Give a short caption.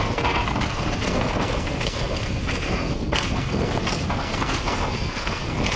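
Wind rushing over the microphone as a mountain bike descends fast, with the tyres on dirt and the bike clattering over bumps in quick knocks.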